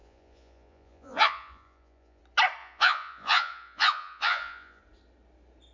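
Ten-week-old Yorkshire terrier puppy barking, high-pitched: a single bark about a second in, then five quick barks in a row, about two a second.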